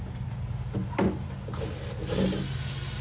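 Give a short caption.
Steady low motor hum with a few knocks on top.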